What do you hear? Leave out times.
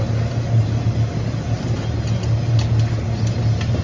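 Six-cylinder truck diesel engine running steadily at idle, with a few light clicks over the hum.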